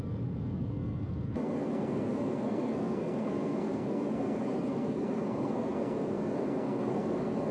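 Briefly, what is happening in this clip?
Steady engine and airflow noise inside the cabin of an FDA Embraer regional jet climbing after takeoff.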